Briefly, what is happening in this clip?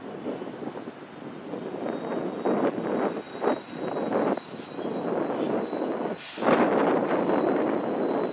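Union Pacific diesel switch locomotives, a remote-controlled pair, running as they move through the yard.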